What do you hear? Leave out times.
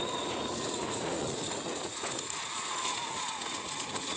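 Electric radio-controlled racing boat running at speed across the water: a steady high-pitched motor whine over hissing spray.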